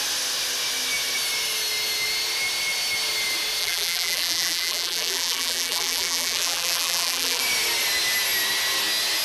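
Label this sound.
grinder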